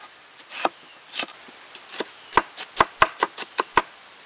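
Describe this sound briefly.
Cleaver chopping bell peppers on a thick wooden cutting board.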